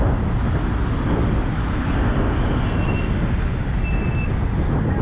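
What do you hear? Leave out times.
Steady road traffic on a busy multi-lane road: cars, vans and a motorcycle passing, their engines and tyres making a continuous, even noise.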